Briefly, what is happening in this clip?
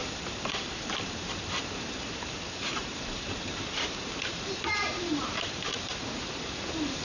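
Scattered small clicks and taps of fingers pushing rubber bands down over the pegs of a plastic bracelet loom, irregular throughout.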